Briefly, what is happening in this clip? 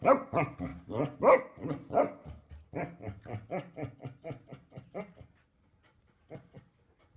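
Basset hound barking and huffing in play at a parrot.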